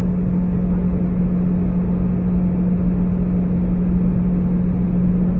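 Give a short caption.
Cabin noise of an Airbus A320 taxiing: the jet engines' steady drone with a low steady hum, heard from inside the cabin.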